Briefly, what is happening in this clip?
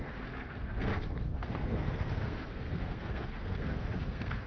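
Wind buffeting the microphone over the rumble of fat tyres on a dirt trail as a Salsa Bucksaw full-suspension fatbike descends at speed, with a few sharp knocks from the bike over bumps.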